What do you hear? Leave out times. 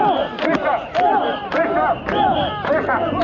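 Crowd of mikoshi bearers shouting a chant together, many men's voices overlapping in a continuous rising-and-falling din, with scattered sharp short hits mixed in.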